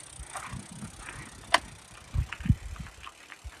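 Gravel bike rolling over a loose gravel track: faint tyre crunch, with a sharp click near the middle and a few low knocks from the bike over the bumps.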